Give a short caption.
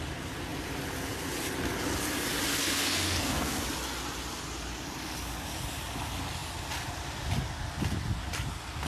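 Road traffic on a wet road: a steady low rumble.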